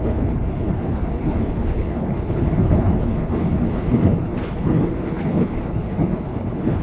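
Steady low rumble of a Seoul Subway Line 1 electric train running, heard inside the passenger car, with one brief click about four and a half seconds in.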